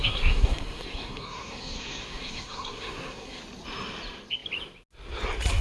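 Wind buffeting the microphone at first, then faint, scattered short bird chirps over quiet outdoor air. The sound cuts out briefly about five seconds in, and low thudding footsteps start near the end.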